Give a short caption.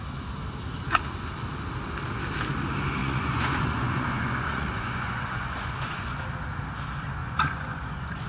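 Long-handled loppers cutting woody blackberry floricanes.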